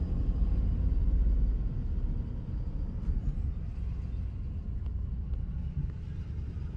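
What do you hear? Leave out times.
Hotshot pickup truck driving, its engine and tyres making a steady low rumble heard from inside the cab.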